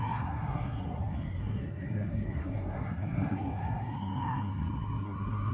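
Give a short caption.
Emergency-vehicle siren wailing.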